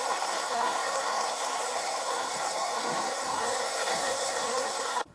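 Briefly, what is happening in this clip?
Electric boat lift motor running steadily as it raises the boat in its slip, an even motor hiss with a faint constant whine.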